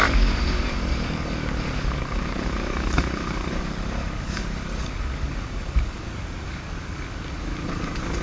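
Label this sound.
motorcycle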